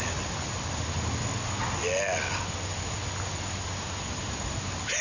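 Crickets trilling steadily in a high-pitched, unbroken chorus. Two short bits of a man's voice come through, about one and a half and four and a half seconds in.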